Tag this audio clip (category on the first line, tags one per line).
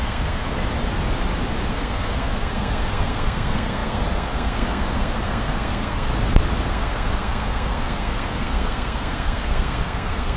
Soundscapes > Nature
alice-holt-forest
data-to-sound
field-recording
modified-soundscape
raspberry-pi